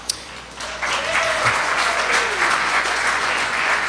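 Audience applauding, starting about a second in and carrying on steadily.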